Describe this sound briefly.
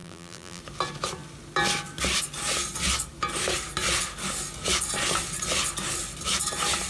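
A wooden spatula stirring dry rice and vermicelli in a metal pot, grains scraping and rattling against the pot in rapid strokes with a light sizzle, as they toast in the fat.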